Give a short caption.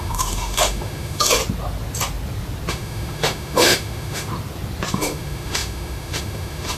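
A person chewing a small, juicy hot chili pepper with the mouth closed.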